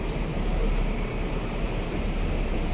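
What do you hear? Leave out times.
Hong Kong double-decker tram heard from its upper deck: a steady low rumble.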